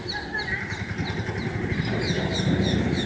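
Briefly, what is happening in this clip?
Birds chirping and calling in quick, high, repeated notes, faint, over a low outdoor background.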